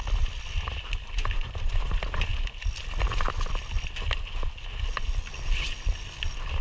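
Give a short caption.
Mountain bike being ridden along a dirt trail: a steady rumble of wind and vibration on the microphone, with frequent clicks and rattles as the bike runs over the ground, and a faint high buzz that comes and goes several times.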